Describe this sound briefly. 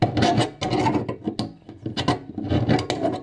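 Tin snips cutting through the stainless steel of a sink's drain opening to widen it for a food waste disposer.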